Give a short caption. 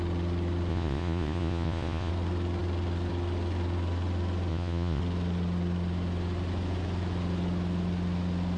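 Cessna 150's four-cylinder Continental O-200 engine and propeller running at a steady, loud drone, heard inside the small cabin as the plane rolls down the runway and climbs away.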